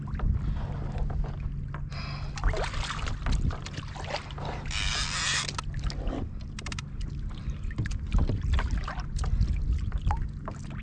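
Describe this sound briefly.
Wind and water noise on a fishing kayak: a steady low hum under scattered knocks, with several short bursts of hiss.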